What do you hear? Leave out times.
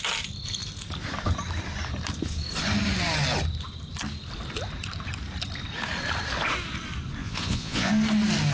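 Fishing tackle being handled in a small boat: scattered sharp clicks and knocks, with several short whooshing bursts, over a faint high steady tone that comes and goes.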